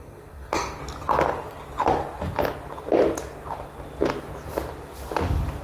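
Close-up crunching of a dried slate or clay stick being bitten and chewed, about nine sharp crunches roughly every half second to two-thirds of a second, starting about half a second in.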